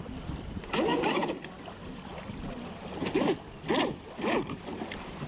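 Blackjack 42 RC catamaran's electric motor given short throttle blips while the boat sits in shallow water, the propeller churning up spray. One longer burst comes about half a second in, then three brief revs in quick succession near the middle, each rising and falling in pitch.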